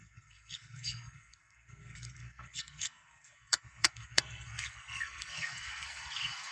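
Small birds chirping over a low rumble, with three sharp clicks in quick succession about halfway through, the loudest sounds here; a steady hiss comes in for the second half.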